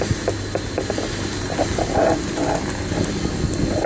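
Steady low hum inside the car of an Orona-Krakdźwig passenger lift, with a run of light clicks in the first second or so and a few faint knocks about two seconds in.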